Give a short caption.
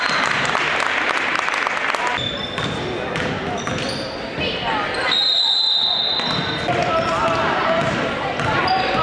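Basketball game sounds in a gym hall.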